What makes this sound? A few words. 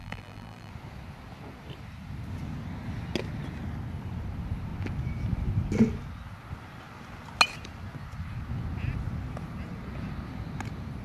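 baseball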